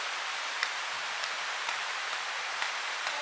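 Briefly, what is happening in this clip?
Steady rush of a forest stream and waterfall.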